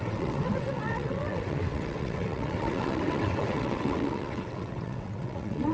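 Shallow sea water washing steadily around shoreline rocks, with faint voices in the background.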